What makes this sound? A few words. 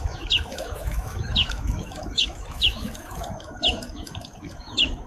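sparrow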